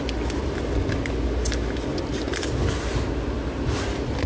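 Trading cards being handled and moved by hand: a few faint clicks and card-on-card slides, then a louder tap near the end, over a low steady hum.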